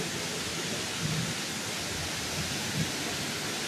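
Steady rushing of Dry Falls, a large waterfall, its water pouring and splashing onto rock.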